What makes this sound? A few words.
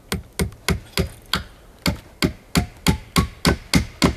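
hammer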